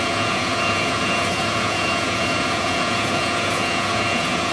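Electric hand whisk running steadily with a constant motor whine, its whisk attachment beating egg yolk into whipped egg whites in a metal bowl.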